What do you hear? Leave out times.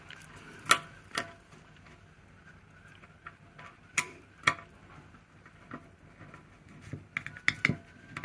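Scattered small clicks and ticks of a screwdriver working a tiny screw out of a partly dismantled Ubiquiti UniFi U6 Mesh access point's circuit-board frame.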